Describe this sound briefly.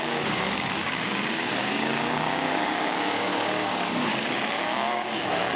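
Several demolition derby truck engines revving at once, their pitches rising and falling over one another in a loud, continuous din.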